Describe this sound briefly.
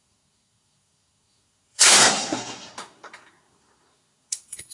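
A single 7.62x39mm shot from a Century Arms GP WASR-10 AK-pattern rifle.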